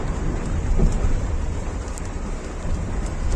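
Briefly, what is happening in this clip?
Heavy rain drumming on a car's roof and windscreen, heard from inside the cabin, over a deep, uneven rumble of the car driving along a rough, muddy track.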